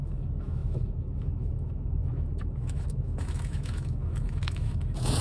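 Plastic onigiri wrapper crinkling and chewing over a steady low rumble inside a car. About five seconds in, a louder rustle of plastic begins.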